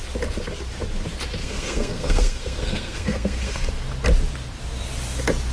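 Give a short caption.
Pliers working binding wire around an umbrella rib to hold a bicycle-spoke splint.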